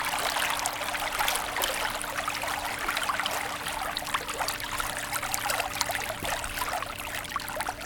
Edersee, Fahrt mit einem Elektroboot
Germany, 7 August 2010